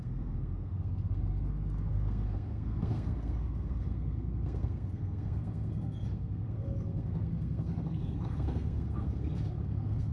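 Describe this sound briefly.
City bus engine heard from inside the cabin while the bus drives along, a low drone that shifts in pitch as it speeds up and eases off. Frequent rattles and knocks from the cabin run through it.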